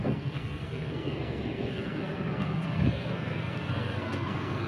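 Engine of a small tourist road train running steadily as it drives past. A single short knock comes about three seconds in.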